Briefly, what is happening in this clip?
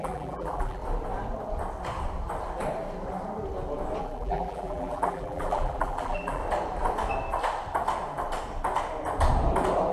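Table tennis balls clicking off bats and tables at several tables at once, a fast, irregular ticking that never stops, with indistinct voices around the hall.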